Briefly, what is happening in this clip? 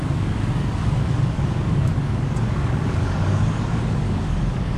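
Steady low rumble of road traffic and engine noise, heard from a vehicle moving through town traffic.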